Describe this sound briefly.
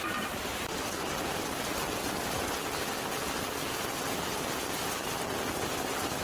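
Heavy rain falling steadily, a dense even hiss.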